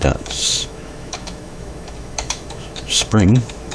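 Typing on a computer keyboard: a scattering of separate key clicks as a bone name is entered.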